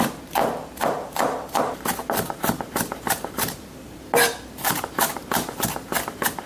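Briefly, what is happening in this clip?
Chef's knife mincing spring onion bases on a plastic cutting board.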